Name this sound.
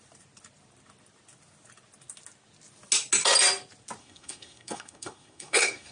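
spoon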